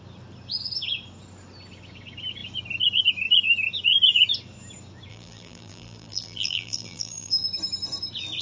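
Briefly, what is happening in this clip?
Songbirds singing in short, trilled and warbling phrases, one burst after another with brief pauses between.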